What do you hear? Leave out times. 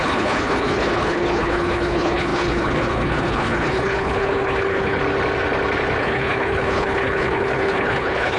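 An engine running steadily with a constant whine.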